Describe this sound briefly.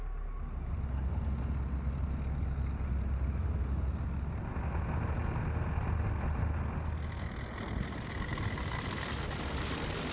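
Tracked over-snow vehicle running.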